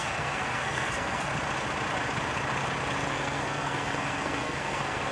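Ambulance engine idling, a steady low hum.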